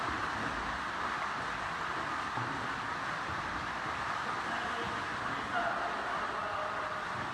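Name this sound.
swimming splashes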